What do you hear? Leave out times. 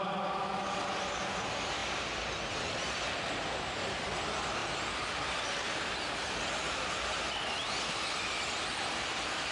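Electric RC truggies racing on an indoor dirt track: a steady wash of motor and tyre noise echoing around the arena.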